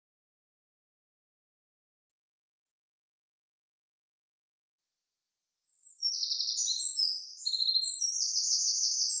Sound effects > Natural elements and explosions
An edited recording of a European Wren. Edited using RX11.
Field, recording, birds, singing, chirping, wren